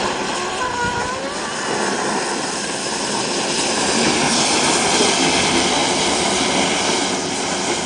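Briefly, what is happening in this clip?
A 36 V 10 Ah lithium battery pack burning in thermal runaway: a steady rushing noise of flame jetting from the pack.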